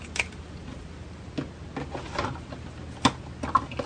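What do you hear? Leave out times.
Scattered light clicks and short rustles of a small plastic spool of beading wire and the stiff wire being handled on a bead mat.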